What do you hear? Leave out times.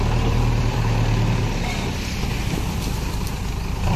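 JCB backhoe loader's diesel engine running under load, revving up and falling back again and again as the machine drives and works its front bucket.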